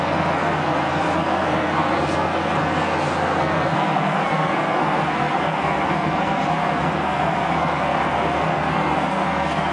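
Steady roar of a jet airliner's cabin in flight: engine and airflow noise with a low hum underneath. Part of that hum drops away about four seconds in.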